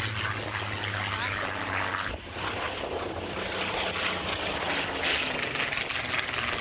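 Supermarine Spitfire's piston engine and propeller droning as it flies a display pass overhead, a steady low drone that dips briefly about two seconds in.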